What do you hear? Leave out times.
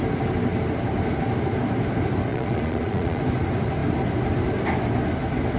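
Graphite pencil scratching on paper in quick, light shading strokes. A steady low background rumble runs underneath and is the loudest part of the sound.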